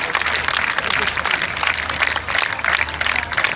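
Crowd applauding, many hands clapping at once, with voices mixed in.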